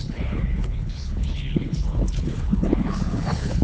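Footsteps and a pack goat's hooves crunching irregularly on loose gravel and rock, over a steady low rumble.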